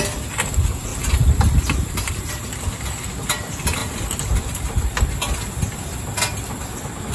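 A floor jack being let down so that a Nissan Pathfinder settles onto steel jack stands: a sharp metal clunk just after the start, then scattered light clicks over a low rumble.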